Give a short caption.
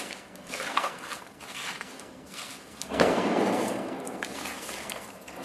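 Fish pieces, chopped onions and chilli powder being mixed by hand in a metal pot: wet rustling and scraping against the pot in irregular bursts.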